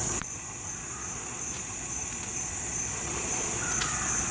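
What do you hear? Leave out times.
Steady high-pitched drone of a summer insect chorus in woodland, with a few scattered bird calls in the background.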